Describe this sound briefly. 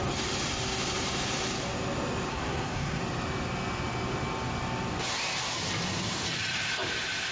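Mori Seiki NT6600 CNC turning center running, with the steady hum of its pumps and drives after the spindle has stopped.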